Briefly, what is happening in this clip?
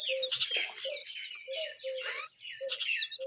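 Myna nestlings begging for food with short, high-pitched chirps while the adult feeds them. A few separate rising calls come first.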